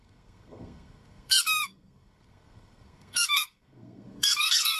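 Squeaky plush chick toy squeezed in three quick bursts of high-pitched squeaks; the last burst, near the end, is the longest.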